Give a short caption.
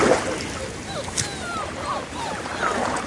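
Small Munsterlander puppies whimpering.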